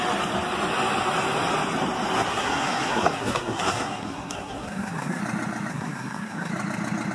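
Heavy truck engine running, with a sharp crash about three seconds in as a wooden bridge gives way under the truck. After an abrupt change, a diesel log truck's engine idles with a steady low pulsing.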